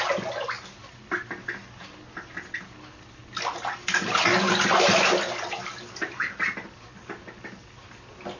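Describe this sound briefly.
Ducklings paddling and dabbling in a bathtub of water, giving small drips and splashes throughout.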